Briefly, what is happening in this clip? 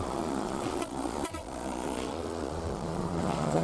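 Mercedes-Benz coach bus driving past.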